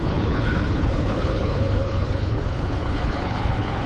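Motorcycle engine running steadily at low riding speed, with a continuous low rumble of wind and road noise on a helmet-mounted action camera's microphone.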